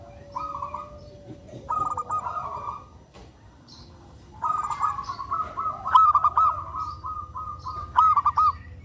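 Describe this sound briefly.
Zebra dove (local perkutut) cooing: phrases of rapid, clipped notes repeated again and again with short pauses.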